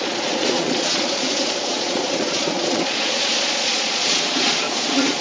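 Sliced green chili peppers sizzling in a wok over a high gas flame, with a steady frying hiss. A metal ladle stirs and scrapes them against the pan.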